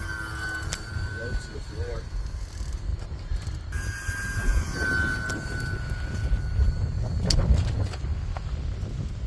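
Electric motor and propeller whine of a 1.2 m radio-controlled T-28 model plane making low passes. The whine dips slightly in pitch as it goes by, twice. Wind rumbles on the microphone throughout.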